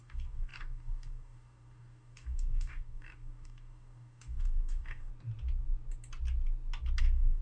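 Computer keyboard keys and mouse buttons clicking at irregular intervals as shortcuts are entered, with bouts of low thudding from the desk or microphone and a steady low hum underneath.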